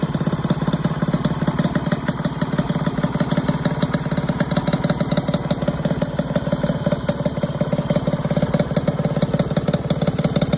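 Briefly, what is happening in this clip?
Suzuki RG50Γ's 49cc single-cylinder two-stroke engine idling steadily with a fast, even beat, running through a custom heat-wrapped expansion-chamber exhaust.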